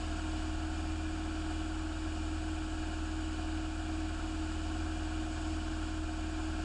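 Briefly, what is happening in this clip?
Piston engine and propeller of a single-engine light aircraft, heard inside the cabin as a steady, loud drone in flight.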